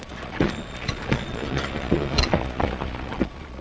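A run of short, irregularly spaced knocks and clicks, several a second, over the steady hiss and crackle of an old film soundtrack.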